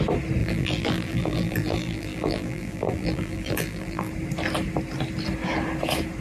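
A toddler eating from a bowl: scattered faint clicks and scrapes of a metal spoon against the bowl, with chewing.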